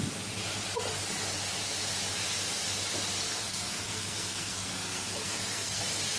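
Hot oil sizzling steadily in a wok as corn-flour-coated baby corn deep-fries to golden brown. A sharp knock at the start and a short clink about a second in, from the slotted spoon against the wok.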